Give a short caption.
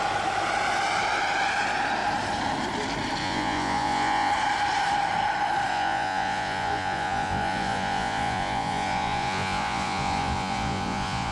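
Gas-turbine engine and main rotor of a large scale model MBB Bo 105 helicopter running, a steady high whine over rotor blade noise.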